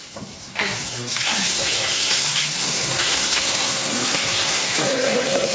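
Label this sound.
water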